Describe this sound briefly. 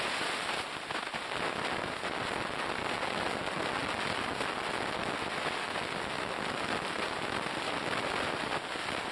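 Dense, steady underwater crackling of snapping shrimp on a coral reef, heard through the camera's housing: countless tiny clicks merging into a frying-like hiss.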